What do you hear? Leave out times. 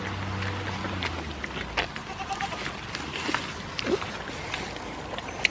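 Goats chewing and smacking on hand-fed vegetables close by, a scatter of short wet clicks and crunches throughout.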